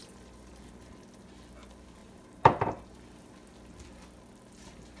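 Pot of vegetables and broth simmering faintly on the stove, with one sharp knock about two and a half seconds in.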